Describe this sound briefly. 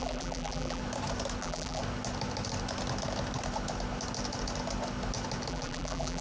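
Typing on a computer keyboard.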